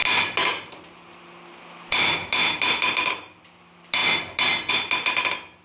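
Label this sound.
hammer on anvil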